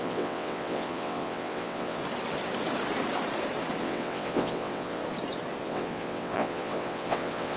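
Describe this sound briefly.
Steady wash of small waves lapping in the shallows, with wind on the microphone.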